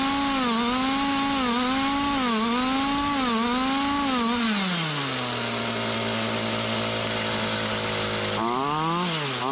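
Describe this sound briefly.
Chung Yang 26cc two-stroke gas engine of a 1/5-scale RC car idling steadily.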